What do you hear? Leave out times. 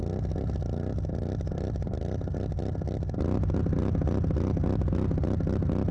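Can-Am Renegade XMR 1000R ATV's V-twin engine revving hard.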